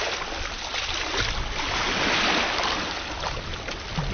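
Shallow water splashing and sloshing around the legs of people wading while they handle a hammerhead shark in the water, swelling in the middle, with a low wind rumble on the microphone.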